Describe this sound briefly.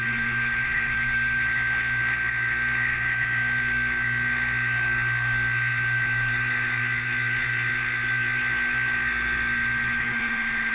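Kyosho Stratus 2000 electric RC glider's motor and propeller running at a steady speed, a loud drone with a high whine, heard from a camera on the fuselage.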